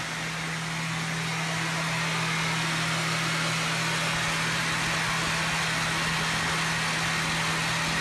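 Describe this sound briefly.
The engine of an overhauled ACE 600-1 unit running steadily under test, a constant hum with an even tone over a broad rushing hiss.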